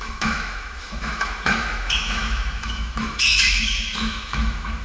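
Squash rally: the ball cracks sharply off rackets and walls, about three hard hits a second or so apart, with short squeaks of court shoes on the wooden floor between them.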